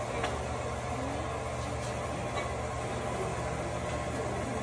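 Food cooking on a hibachi griddle over a steady low hum, with one sharp metal click of the chef's spatula on the griddle about a third of half a second in.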